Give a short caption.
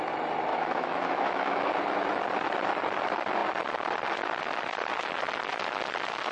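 Can-Am Ryker engine running at low revs with a steady hum as the trike rolls slowly.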